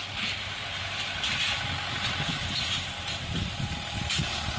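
Hindustan tractor's engine running under load as it hauls a heavily loaded sugarcane trailer, heard as an uneven low rumble. A few brief hissy bursts stand out above it, the loudest about one and a half seconds and four seconds in.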